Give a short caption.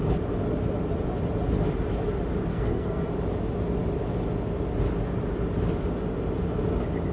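Steady tyre and road noise of a car cruising on an expressway, heard from inside the car.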